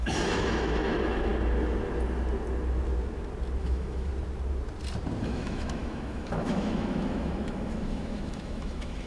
Mariánský Týnec monastery, Kralovice, Czechia - chapel ambience
Ambience inside the magnificent chapel of the monastery. Recorded during the 'Architecture of the Senses' seminar organized by the Agosto Foundation.